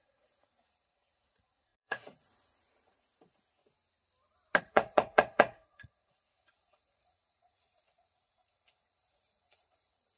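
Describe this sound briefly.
A single sharp knock.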